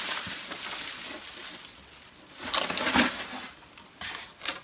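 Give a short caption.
Clear plastic packaging bag crinkling as it is handled and pulled open, with cardboard packing rustling.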